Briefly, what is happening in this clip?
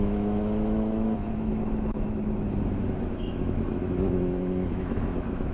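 Honda CBR600RR's inline-four engine accelerating through the gears from the rider's seat, its pitch climbing and dropping back sharply at each upshift, with stretches of steady cruising between.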